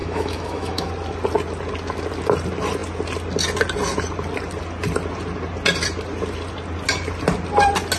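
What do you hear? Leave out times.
A metal ladle stirring thick mutton curry in an open pressure cooker.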